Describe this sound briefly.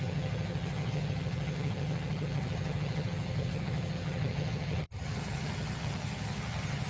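Band sawmill running steadily, its blade sawing lengthwise through a coconut-wood cant over a continuous machine drone.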